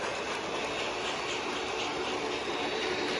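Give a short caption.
O-gauge three-rail model trains running, with wheels clattering over the track joints and sound-system running effects.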